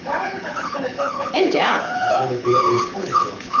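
Eight-week-old puppy whimpering: a string of short, high whines, with quick rising yips at the start and about one and a half seconds in.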